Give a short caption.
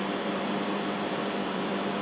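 Steady machinery and ventilation hum: an even rushing noise with several steady tones running through it, unchanging in level.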